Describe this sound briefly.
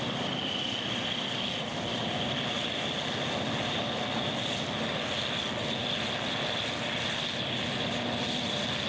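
Slovenian class 664 diesel locomotive under power, its engine loud.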